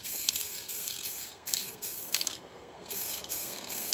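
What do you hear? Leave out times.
Aerosol can of satin black spray paint hissing in several bursts with short breaks between them.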